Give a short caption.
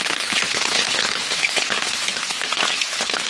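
Heavy rain falling steadily on a tarp shelter overhead, a dense patter of individual drops over a continuous hiss.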